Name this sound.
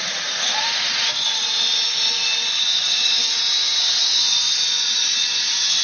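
angle grinder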